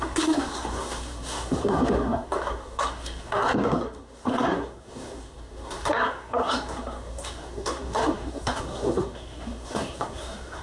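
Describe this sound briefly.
Dishes, pots and pans clattering and clinking as they are moved and stacked on a kitchen counter.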